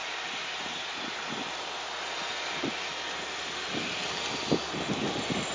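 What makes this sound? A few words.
engine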